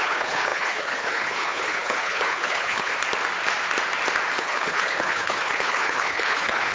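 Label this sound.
applause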